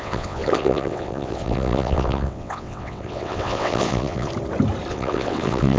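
Open-sea ambience aboard a small fishing boat: wind on the microphone and water sloshing against the hull, over a faint steady hum from the boat.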